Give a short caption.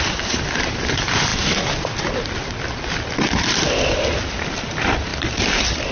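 A small knife cutting and trimming the stems of freshly picked chanterelle mushrooms: faint, scattered clicks and scrapes.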